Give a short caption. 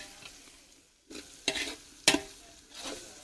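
A long steel ladle scraping and knocking against a large metal pot as onion and ginger-garlic masala is stirred over a wood fire, with about seven sharp clinks and a soft frying sizzle underneath.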